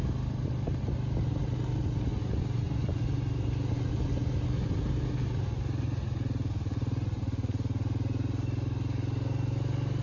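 Four-wheeler (ATV) engine running loud and steady, holding an even speed with no revving.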